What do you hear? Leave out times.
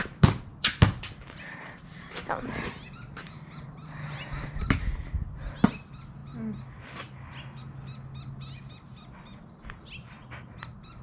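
Basketball thuds at scattered, irregular moments: a ball bouncing on a concrete driveway and striking the backboard and rim of a portable hoop.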